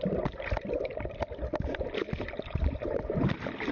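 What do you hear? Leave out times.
Muffled underwater water noise through a GoPro's waterproof housing, on a golden retriever swimming and paddling in the sea.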